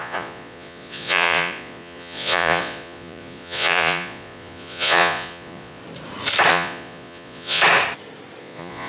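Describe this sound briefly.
Chef's knife cutting a red bell pepper on a wooden cutting board.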